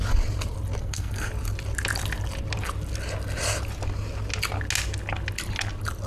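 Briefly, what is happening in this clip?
Crisp panipuri (puchka) shells crackling and crunching as fingers break them open and fill them, close to the microphone.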